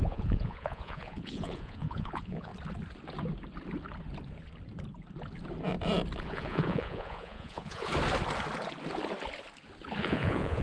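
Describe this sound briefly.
Kayak paddle strokes dipping and splashing in river water, uneven in timing, with wind rumbling on the microphone.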